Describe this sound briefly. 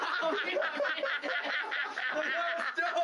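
A man laughing hard, in quick repeated chuckles that break up his singing.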